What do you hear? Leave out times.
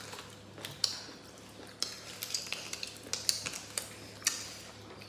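Mukbang eating sounds.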